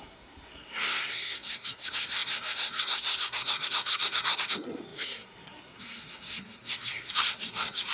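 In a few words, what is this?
paintbrush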